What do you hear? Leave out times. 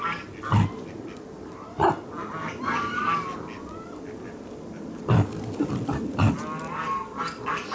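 Collared peccary grunting close by.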